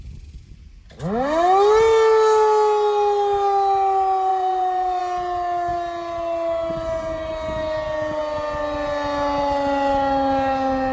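Federal Signal 2001-SRNB electromechanical siren growl test: about a second in it starts with a low growl that climbs quickly in pitch. Within about a second the rise stops and the tone slides slowly down in pitch as the siren coasts down.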